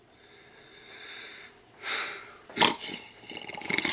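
A man's mock snoring: a long, faint drawn-in breath, then a few louder snores in the second half, the sharpest about three seconds in.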